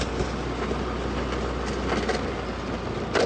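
Steady low rumble of movement and wind noise, with a few faint knocks and one louder sharp knock near the end.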